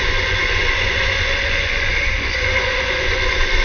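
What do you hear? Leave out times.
Electric go-kart motor whining onboard, its pitch rising and falling as the kart speeds up and slows through the corners, over a low rumble.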